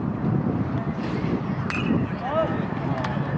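A metal baseball bat hits a pitched ball about one and a half seconds in: one sharp crack with a short, high ring after it. A single shout follows, over low crowd chatter.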